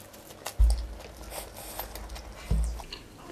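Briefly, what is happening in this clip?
Close-miked bites and chewing of a KFC Tandoori Zinger burger: repeated crisp crunches of the fried chicken fillet, with chewing between bites.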